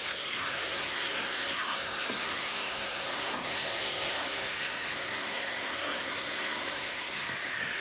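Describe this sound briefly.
A machine running steadily, with a loud rush of air and a constant humming tone underneath.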